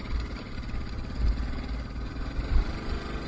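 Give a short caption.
Motorcycle engine running under way as the bike is ridden, picked up by an action camera's microphone on the handlebar.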